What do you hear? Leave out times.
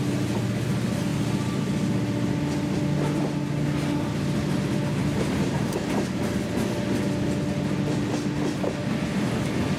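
Freight train of open-top coal cars rolling past, with a steady heavy rumble and clatter of wheels on the rails.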